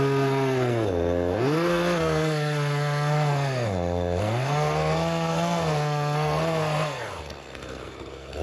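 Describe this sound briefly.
Two-stroke Echo chainsaw cutting through a fallen tree trunk, making one cross-cut after another. The engine pitch sags as the chain loads up in the wood and climbs again as it frees.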